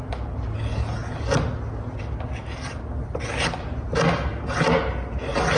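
Hand sanding of cured fairing compound on a plywood rudder with a sanding sponge: rasping back-and-forth strokes that grow louder over the last few seconds and then stop abruptly shortly before the end.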